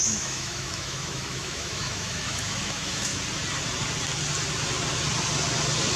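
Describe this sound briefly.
Steady outdoor background noise with a low hum that grows gradually louder.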